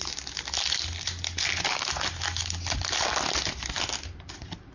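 A Topps Chrome baseball card pack's wrapper being torn open and crinkled by hand: a run of crackling for about three and a half seconds, then faint clicks as the cards are handled.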